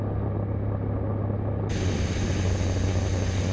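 Walter turboprop engine and propeller of a Thunder Mustang running steadily at cruise power, a loud, even drone with a deep hum. It is heard first inside the cockpit, then, about one and a half seconds in, from outside the airframe, where air rush and a high steady whine join it.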